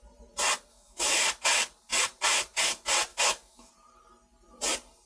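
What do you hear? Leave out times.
Airbrush spraying thinned paint in short hissing bursts.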